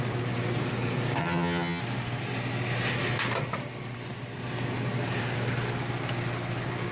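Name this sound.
bait station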